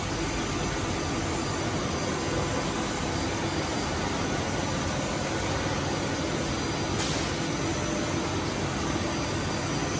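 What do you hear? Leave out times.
Holztek PRO-R1V9F heavy-duty CNC router running, its spindle cutting outlines into a wood panel.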